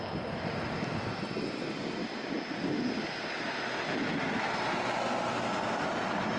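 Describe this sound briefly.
Single-engine propeller light aircraft on landing approach.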